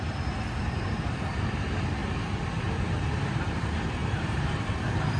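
Steady rumble of city street traffic, growing slightly louder toward the end.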